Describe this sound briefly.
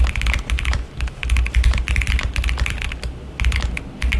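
Typing on an OwLab Voice65 custom mechanical keyboard with lubed and filmed Alpaca linear switches, a polycarbonate plate and PBT Cherry-profile keycaps, with a mousepad under the board. It is a continuous run of keystrokes broken by a few short pauses.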